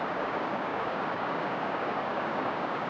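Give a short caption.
Hot-spring-fed stream rushing over rocks.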